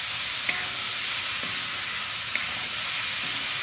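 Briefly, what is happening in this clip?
Vegetables sizzling steadily in a hot wok as they are stir-fried with a wooden spoon, with light scrapes and taps of the spoon against the pan.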